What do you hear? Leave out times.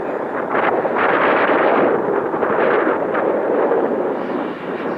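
FMS Futura 80mm electric ducted-fan jet making a high-speed pass.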